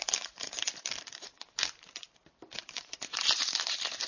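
Foil trading-card booster pack being crinkled and torn open by hand: irregular crackling, with a sharp crack a little under two seconds in and denser crinkling near the end.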